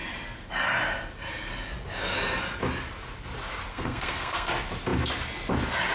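A woman retching over a toilet bowl: harsh gasping breaths, broken by several sudden heaves in the second half.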